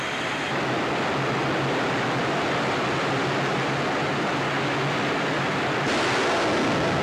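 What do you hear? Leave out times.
A jet funny car's turbojet engine running at high power.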